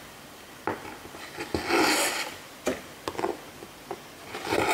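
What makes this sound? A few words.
thread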